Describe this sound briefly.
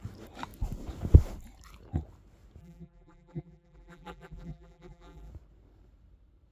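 Pit bull puppy sniffing and snuffling close to the microphone.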